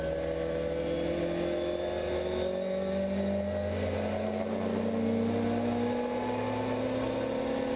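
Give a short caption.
Millington-engined Ford Escort race car heard from inside the cockpit, driven hard through the gears.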